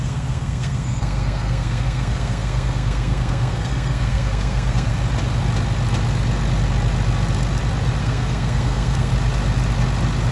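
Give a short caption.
Sonalika Worldtrac 75 tractor engine running steadily under load, driving a straw reaper through stubble.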